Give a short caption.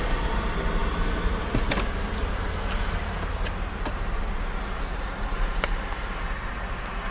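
Steady low vehicle rumble, with a few faint clicks and taps as spice shakers are shaken over a salad container.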